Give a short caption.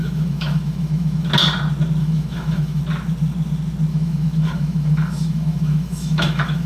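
Foosball table in play: scattered sharp clacks and knocks of the ball against the plastic player figures and rods.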